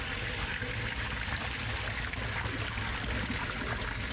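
Pump-fed water pouring steadily into a homemade polypropylene sieve pre-filter and splashing through it, an even rush of water with a low rumble underneath.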